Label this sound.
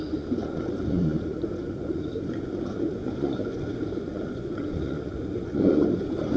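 water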